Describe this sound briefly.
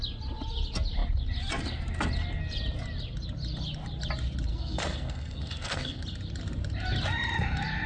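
An animal calling.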